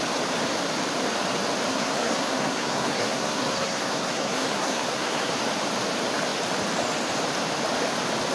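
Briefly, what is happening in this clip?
Shallow rocky stream flowing, a steady rushing of water with no change in level.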